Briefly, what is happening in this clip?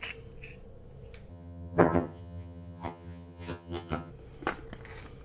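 Scattered clicks and knocks from kitchen items being handled: a glass syrup bottle is set down and the plastic cup of a personal blender is fitted with its blade lid.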